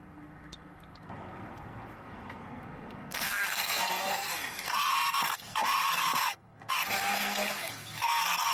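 Immersion blender switched on and off in about half a dozen short, loud bursts starting about three seconds in, its blade chopping roasted red peppers, garlic and coriander seeds in a glass dish. It sounds broken: the blender is failing.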